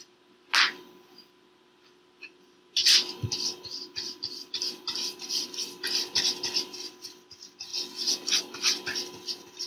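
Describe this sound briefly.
Paintbrush strokes scratching across paper in quick runs of rubbing strokes.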